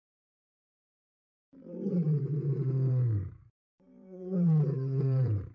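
Male lion roaring: two long calls of about two seconds each, starting about one and a half seconds in, each sliding down in pitch.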